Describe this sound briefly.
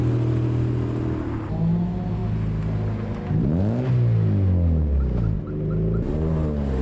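Cars' engines running as they drive slowly away in turn.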